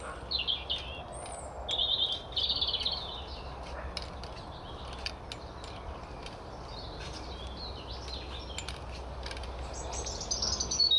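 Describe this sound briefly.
Songbirds singing in a few short, bright phrases.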